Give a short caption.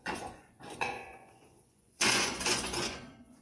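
Bakeware clattering on a metal oven rack: a foil loaf pan and a ceramic baking dish being set down and slid into place, a run of separate clatters and scrapes.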